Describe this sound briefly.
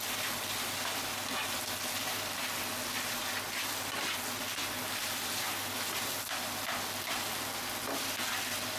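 Rice and chicken stir-frying in a frying pan: a steady sizzle under irregular clacks and scrapes of a flat spatula against the pan as the rice is turned and broken up.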